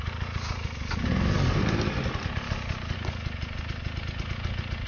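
KTM EXC 300 two-stroke enduro engine running at low revs with rapid, even firing pulses, getting louder for a moment about a second in as the throttle is opened, then settling back.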